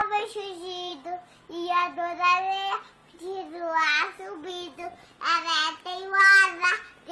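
A young boy singing: a string of short, fairly level, high-pitched phrases with brief breaks between them.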